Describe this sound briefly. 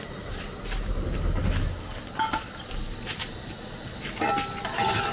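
Aluminium cookware clanking.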